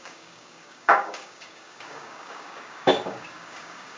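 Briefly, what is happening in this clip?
Glass coffee ware set down on a wooden tabletop: a sharp double knock.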